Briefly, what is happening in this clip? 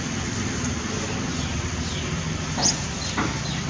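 Steady low background rumble.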